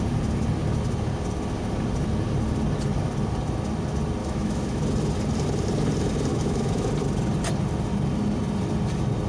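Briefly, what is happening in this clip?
Steady low rumble of a car's engine and road noise heard from inside the cabin while crawling in slow city traffic.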